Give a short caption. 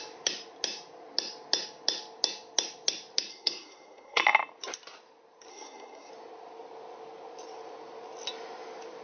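Hammer striking a curved chisel to cut the ears into a small forged steel mouse held in a hardy tool on the anvil.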